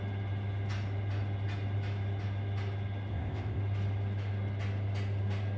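Metal lathe running with its chuck spinning a splined truck gearbox shaft: a steady motor hum, with a light rhythmic ticking about two to three times a second from about half a second in.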